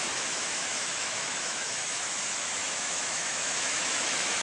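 Ocean surf washing on a beach, an even rushing hiss that cuts off suddenly near the end.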